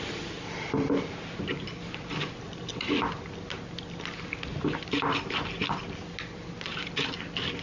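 Wooden spoon stirring crunchy granola into Greek yogurt in a glass bowl: irregular crunching and light knocks of the spoon against the glass, a dozen or so, the loudest about half a second in and around four and a half seconds in.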